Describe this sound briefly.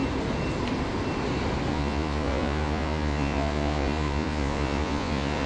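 Intercity coach diesel engine running with a steady, loud rumble.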